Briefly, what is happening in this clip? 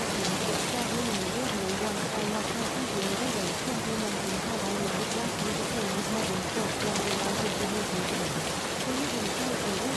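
Steady rain sound, an even hiss of falling rain with no breaks, with a faint voice mixed underneath it.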